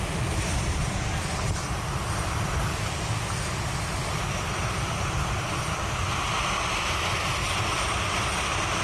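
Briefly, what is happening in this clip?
Strong wind buffeting the microphone over surf breaking and washing against a rock jetty.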